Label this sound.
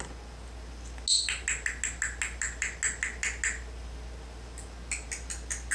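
parrot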